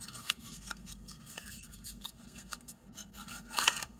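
Paperboard box being opened by hand and its white cardboard insert slid out: a run of small scrapes, rubs and clicks of card on card, with a louder rustle near the end.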